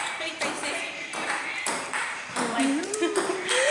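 Several women's voices calling out and vocalizing with no clear words, with a long gliding, sung-out voice in the second half.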